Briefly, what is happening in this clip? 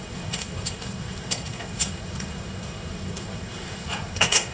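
Light metallic clicks and ticks of a banjo bolt, thrust washers and breather banjo fitting being handled and threaded by hand into a Harley-Davidson Twin Cam cylinder head.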